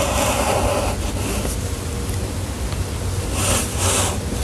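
Sharpie felt-tip marker drawing strokes on paper, the longest stroke in the first second and another about four seconds in, over a steady low rumble.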